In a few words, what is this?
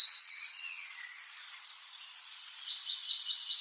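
bird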